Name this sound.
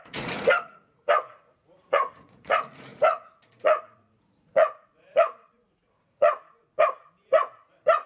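dog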